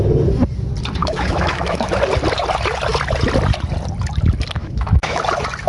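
Muddy water splashing and streaming off a small plastic toy truck as it is dipped into a basin and lifted out.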